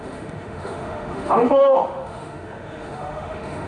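A man's voice over a public-address loudspeaker: one short, loud utterance about one and a half seconds in, with a steady background hiss of the open-air gathering before and after it.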